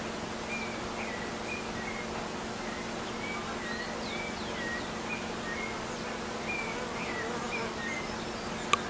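A steady low buzzing hum, with small birds giving short chirping calls throughout and a single sharp click about eight and a half seconds in.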